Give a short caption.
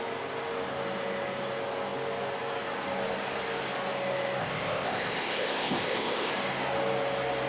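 Dyson DC04 Absolute Plus upright dual-cyclone vacuum cleaner running over carpet.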